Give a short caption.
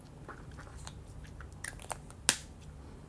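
Lips and mouth working close to the microphone as dark lipstick goes on and the lips are pressed together: a string of small wet clicks and smacks.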